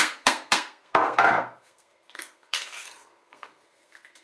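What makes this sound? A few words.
hammer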